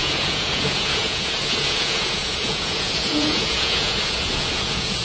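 Heavy rain hitting a car's roof and windshield, heard from inside the moving car as a steady rushing noise over the low rumble of the car on the wet road.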